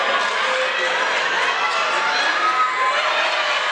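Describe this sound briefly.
Crowd at an indoor basketball game: many spectators talking and shouting at once, echoing in the gym, with the thud of the ball bouncing on the hardwood court.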